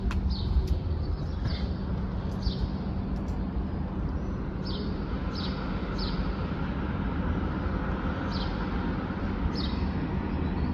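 Swallows calling as they fly overhead: about a dozen short, high calls that slide downward, spaced unevenly, over a steady low city hum.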